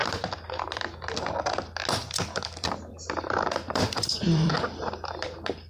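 Scissors snipping through a stiff clear plastic blister pack, a quick irregular run of sharp snips and plastic cracks. A short hummed voice sound comes about four and a half seconds in.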